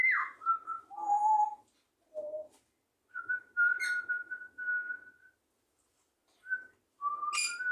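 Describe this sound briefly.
African grey parrot whistling.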